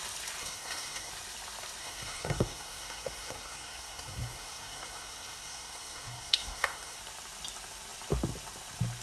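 Batter-coated green chillies (mirchi bajji) deep-frying in hot oil in a steel kadai: a steady bubbling sizzle, with a few soft knocks and sharp clicks along the way.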